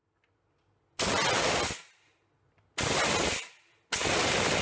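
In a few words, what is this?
mixer grinder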